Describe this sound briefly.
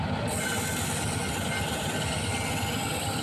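A large bench grinding wheel runs steadily while a steel barber-scissor blade is pressed against it, making a harsh, hissing grind.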